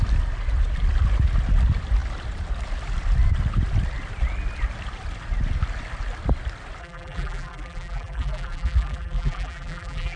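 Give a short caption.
Outdoor lakeside ambience: wind buffeting the microphone in uneven gusts, with a few faint bird chirps.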